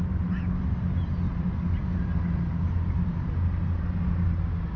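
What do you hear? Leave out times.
Steady low rumble like a motor running.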